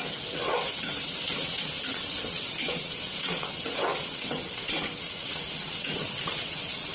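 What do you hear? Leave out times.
Sliced onions, green chillies and curry leaves sizzling in hot oil in a pan while a spatula stirs them, with frequent irregular scrapes and knocks against the pan.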